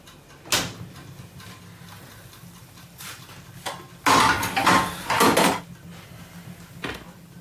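A metal roasting tray is handled at an oven: a sharp click about half a second in as the oven door opens, then a loud run of metallic clatter as the tray is set down on the gas hob's pan supports, and a smaller knock near the end. A faint low hum runs underneath.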